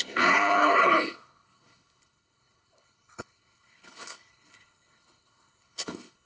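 A cow moos once, a single low call of about a second whose pitch rises and then falls. A few faint, short sounds follow later.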